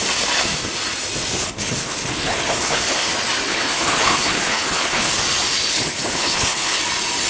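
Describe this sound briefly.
Freight train's open-top hopper cars rolling past on the rails.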